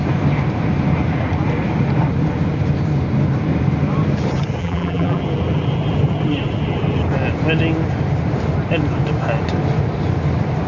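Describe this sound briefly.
Steady running noise heard from inside a GWR Class 802 passenger carriage travelling at speed: a constant low rumble of wheels and running gear on the rails that stays even throughout.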